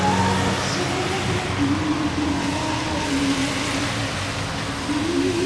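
Road traffic passing on a wet street: a car and a small van driving by, engines running under a steady hiss of tyres on the wet road.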